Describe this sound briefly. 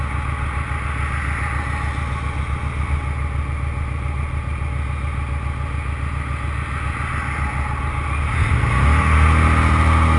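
Motorcycle engine running at low speed, with a steady rumble and road noise.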